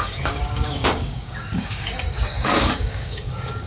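Eating by hand from steel plates: scattered clicks and scrapes of fingers and rice against the metal, with a sharp click just after the start and a louder scrape about two and a half seconds in, over a steady low rumble.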